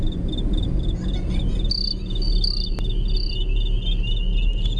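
Insects chirping in the fields, high pulses repeating about five times a second, with a second, lower trill joining about two seconds in. Under it is the steady low rumble of a car driving.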